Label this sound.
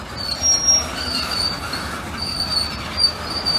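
train wheels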